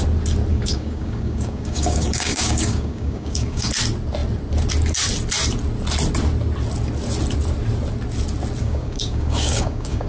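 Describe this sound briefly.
Close-miked eating: chewing mouthfuls of rice and mashed vegetables, broken by sharp crunching bites of crisp papad that come in irregular clusters.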